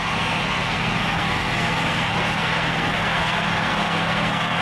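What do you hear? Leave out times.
Tractor engine running steadily while mowing grass, slowly growing louder as the tractor comes closer.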